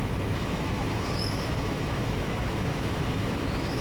"Terrace at sunset with swallows and guitar recording in the background in the time of COVID19" Soundscape
Chapter CLXXVII of Ascolto il tuo cuore, città. I listen to your heart, city
Monday June 28th 2021. Fixed position on an internal terrace at San Salvario district Turin, More than one year and three months after emergency disposition due to the epidemic of COVID19.
Start at 9:12 p.m. end at 9:24 p.m. duration of recording 13'36'', sunset time at 09:20.
Piemonte, Italia, 28 June 2021